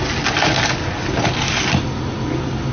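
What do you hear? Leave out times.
Rustling and crinkling of a plastic food pouch and plastic scoop being handled.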